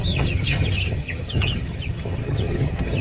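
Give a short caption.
Young chickens peeping and cheeping constantly as they feed from a metal trough, many short, slightly falling high calls, over a low rumble.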